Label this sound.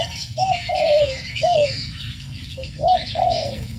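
dove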